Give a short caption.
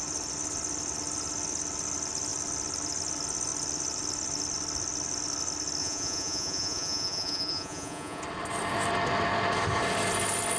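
Milling machine cutting an aluminium block with an end mill: a steady high-pitched whine that drifts slightly lower.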